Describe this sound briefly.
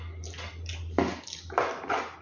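Close-up eating sounds: wet chewing of a mouthful of rice, beans and pasta mixed with the clink and scrape of a spoon stirring through food in a plastic bowl, in short irregular strokes over a steady low hum.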